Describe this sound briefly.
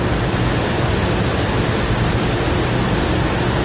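Steady background hiss with a faint low hum and no speech: the room tone of the church sanctuary as picked up by the stream's audio.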